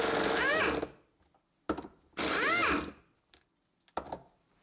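Pneumatic impact wrench running in three short bursts, its motor pitch rising then falling in each, undoing the 12-point bolts that hold the balance shaft housing of a Toyota 2.2-litre four-cylinder engine.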